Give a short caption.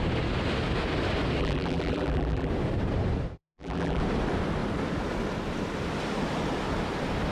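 Small waves breaking and washing up on a sandy beach, with wind buffeting the microphone as a steady rumble.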